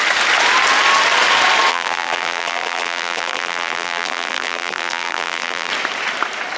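Audience applauding at the end of a talk, the clapping dying away near the end, with a few faint calls over it in the first seconds.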